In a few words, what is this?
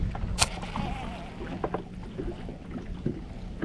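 electric motor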